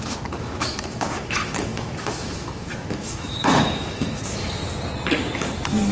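Wrestlers moving on a gym wrestling mat: light shuffles and taps of feet and bodies, then one loud thump a little past halfway as a wrestler is taken down onto the mat, followed by a thin high squeak lasting a couple of seconds.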